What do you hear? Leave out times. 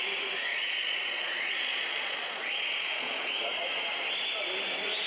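Repeated shrill whistles, several overlapping, each rising quickly into a held note, in bursts over a steady crowd din in an indoor pool hall.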